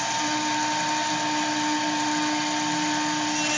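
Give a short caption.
Flex-shaft rotary tool running with a steady high whine while its ball-shaped cutter grinds a workpiece turning in a mini lathe's chuck.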